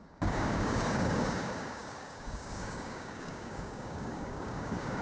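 Sea surf washing onto the shore with wind buffeting the microphone, cutting in suddenly about half a second in after a fainter stretch and swelling and easing with the waves.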